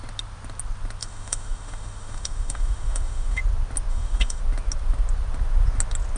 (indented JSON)
{
  "title": "Grahvi, Paasiku, Harju maakond, Estonia - Birch Sap",
  "date": "2020-04-04 20:16:00",
  "description": "Birch sap drips into the bottle and the birds sing.",
  "latitude": "59.36",
  "longitude": "25.32",
  "altitude": "55",
  "timezone": "Europe/Tallinn"
}